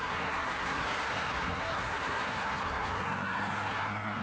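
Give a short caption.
Scania trucks' V8 diesel engines running as the trucks drive past, with one engine rising in pitch as it pulls away.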